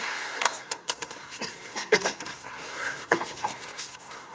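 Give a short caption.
Rusted rear brake drum on a 2014 Jeep Patriot being knocked and worked with a metal tool to break it free of rust.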